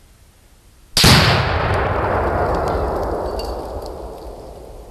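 Tannerite exploding target detonating when shot: a single sharp blast about a second in, followed by a long echo that fades over about four seconds.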